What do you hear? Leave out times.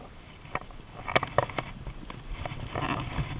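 Creek water splashing and sloshing close by as the angler wades and handles a fish.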